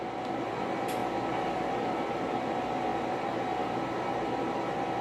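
Steady background hum and hiss of the room, with a faint steady tone, and one faint click about a second in.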